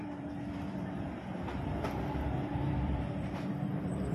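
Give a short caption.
Busy street traffic.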